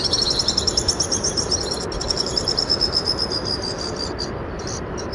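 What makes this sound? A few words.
insect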